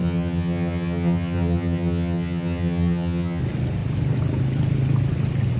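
Steady low motor drone, an even hum that holds its pitch throughout.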